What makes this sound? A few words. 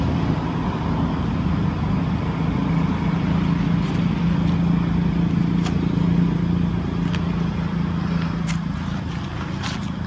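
engine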